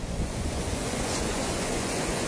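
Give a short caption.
Steady rush of flowing water, with wind gusting on the microphone in low rumbles.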